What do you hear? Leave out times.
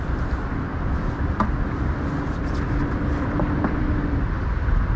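Steady wind rumble and hiss on the microphone.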